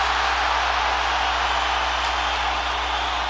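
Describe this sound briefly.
Large arena crowd cheering and yelling steadily through an on-ice hockey fight, heard through a TV broadcast with a low, steady hum underneath.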